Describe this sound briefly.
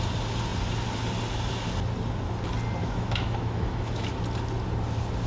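Chicken in tomato sauce and broth sizzling in a pot on the stove as it heats toward a boil, with a few clinks of a utensil against the pot.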